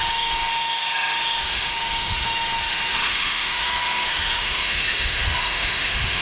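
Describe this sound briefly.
Freight cars of a long manifest train rolling slowly past on the rails.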